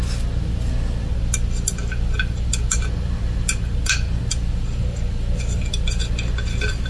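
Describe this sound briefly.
Scattered small metallic clicks and taps of an Allen key working in the hardware of a Trek Madone seat post head.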